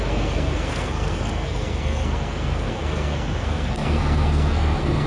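Low, steady rumble and road noise of a moving motor vehicle, growing louder a little past halfway.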